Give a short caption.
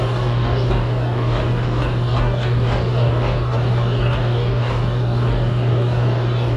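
Farm tractor's engine running steadily under way, a constant low hum with no change in speed.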